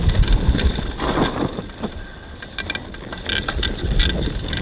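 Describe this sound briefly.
YT Tues downhill mountain bike rolling fast down a gravel and dirt trail: tyres crunching over the surface, with frequent rattles and knocks from the bike, and wind on the microphone.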